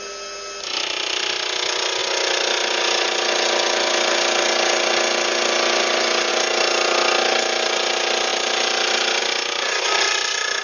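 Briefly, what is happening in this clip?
Milling spindle and gear cutter cutting teeth in a change-gear blank.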